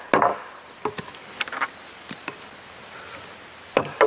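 Axe blade tapped into a freshly cut wooden pole, chipping out the waste wood between saw cuts so it breaks away to form a notch. There are a couple of sharp knocks at the start, a quiet stretch with faint small ticks, then two more knocks near the end.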